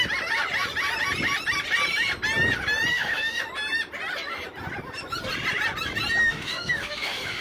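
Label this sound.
gull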